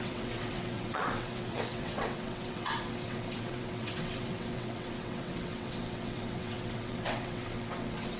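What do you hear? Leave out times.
Pork roast searing in a hot pan, a steady sizzle over a steady low hum. Scattered clicks and knocks come from utensils and dishes.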